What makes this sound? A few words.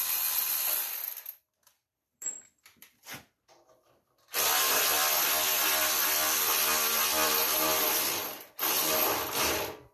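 cordless ratchet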